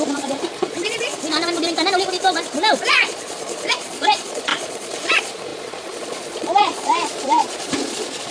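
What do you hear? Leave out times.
Metal cooking pots and a wok being scrubbed and rinsed by hand in shallow river water, with occasional sharp clinks of metal, under people's voices.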